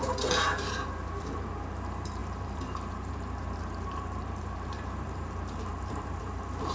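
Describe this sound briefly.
Chicken curry for biryani boiling in a metal pot while a perforated metal ladle stirs it, scraping and clinking against the pot.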